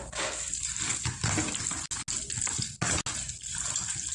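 Hand squeezing and kneading raw meat pieces in oil and spice marinade in a bowl: a wet, irregular squelching, with a few brief dropouts around the middle.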